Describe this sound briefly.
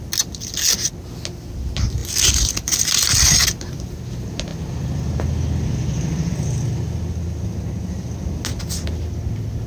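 Aluminium foil crinkling and rustling in irregular bursts as it is unfolded and pulled open by hand.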